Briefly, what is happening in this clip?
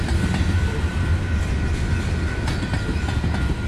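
Freight train's tank cars and covered hoppers rolling past close by: a steady heavy rumble of steel wheels on rail, with a faint steady high whine throughout.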